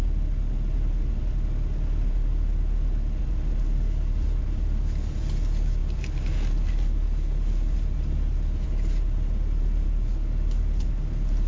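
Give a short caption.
Steady low rumble of a car driving at highway speed, engine and tyre noise heard from inside the cabin.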